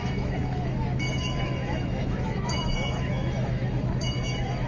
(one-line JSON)
{"title": "Westville Canada Day Parade, July 1st 2010 11.30hrs", "date": "2010-07-01 11:30:00", "latitude": "45.56", "longitude": "-62.71", "altitude": "68", "timezone": "America/Halifax"}